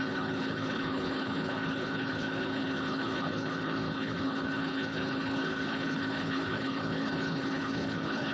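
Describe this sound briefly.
Small motorcycle engine running steadily at cruising speed, heard from the rider's seat with a constant droning note.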